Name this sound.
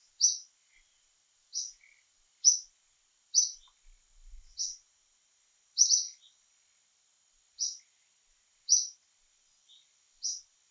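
bird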